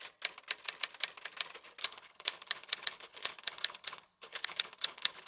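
Keys being typed: a fast, uneven run of sharp clicks, about seven a second, with one brief pause about three-quarters of the way through.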